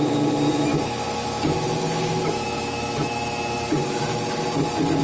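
Wanhao Duplicator 4 3D printer printing: its stepper motors whine in tones that jump to a new pitch every half second to a second as the print head changes moves, with small clicks at the changes, over a steady hum.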